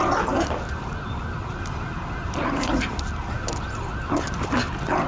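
A siren in the street beyond, going in quick repeated up-and-down sweeps (a yelp pattern). A few short louder sounds break in over it, near the start and again around the middle.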